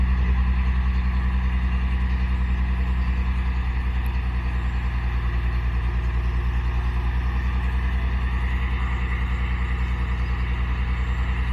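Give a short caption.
Diesel engine of a Sterling Acterra crane and dump truck running steadily at idle while the hydraulics lower the dump body.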